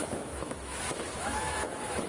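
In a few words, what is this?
horn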